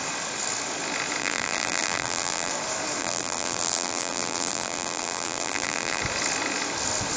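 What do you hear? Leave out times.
Grasshoppers and crickets chirring: a steady high-pitched buzz, with a lower pulsing chirp that comes and goes.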